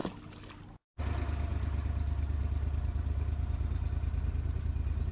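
Boat under outboard power at speed: a loud, steady low engine drone mixed with wind and water rush. It starts suddenly after a brief gap about a second in, preceded by quieter ambience with a single tick.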